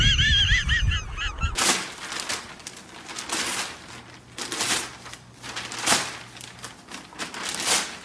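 For about two seconds, wind rumble on the microphone with a quick run of high, arching squeaky calls. It then cuts to newspaper crinkling and tearing in short irregular bursts as a golden retriever rips at the sheets in its mouth.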